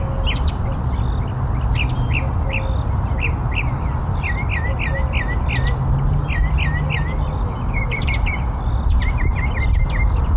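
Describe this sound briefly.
Birds chirping and trilling in quick runs of short high notes, over a steady low rumble.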